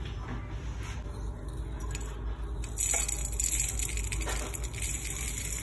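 Instant coffee granules being tipped into a glass jar: a dry, hissing rustle that starts about halfway through and is loudest just after it begins. Before it come a few light knocks of the glass jar being handled.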